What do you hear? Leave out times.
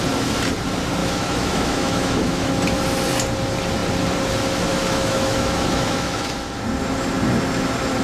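Toshiba BTD13 CNC horizontal boring mill running: a steady mechanical hum with several held tones.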